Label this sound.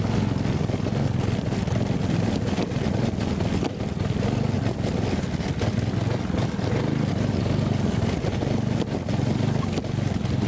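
go-kart engine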